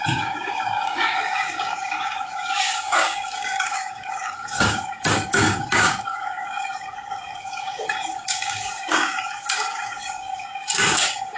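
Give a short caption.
A metal ladle clinks and scrapes against a cooking pan as noodles are stirred, giving many sharp, irregular knocks over a steady hum.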